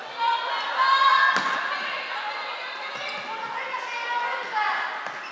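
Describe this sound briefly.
Floorball play in a sports hall: players calling and shouting to each other, with sharp clacks of sticks hitting the plastic ball, echoing in the hall.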